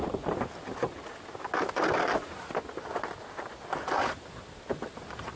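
Cardboard being torn by hand: two ripping bursts, a longer, louder one about two seconds in and a shorter one about four seconds in, with light rustling and scraping between.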